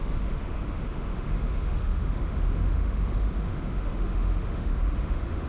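Outdoor city ambience: a steady low rumble of distant road traffic.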